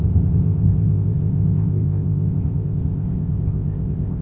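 Steady low rumble of an Airbus A350-1000 in flight, heard inside the passenger cabin: airflow over the fuselage and its Rolls-Royce Trent XWB engines.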